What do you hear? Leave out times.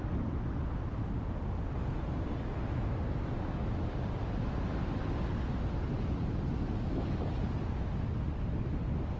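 Wind buffeting a microphone mounted on the outside of a moving car, with steady tyre hiss from a wet, slushy road.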